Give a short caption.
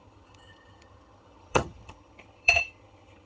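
Bottles and glassware clinking and knocking against each other and the counter as someone rummages under a bar counter: about ten short, separate knocks and clinks at uneven intervals, one ringing briefly like glass, over a steady faint hum.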